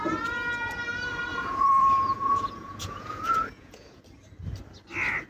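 A young wild boar squealing in distress while held in a dog's jaws: one long, high cry of nearly four seconds that rises in pitch at its end, then a shorter, rougher squeal near the end.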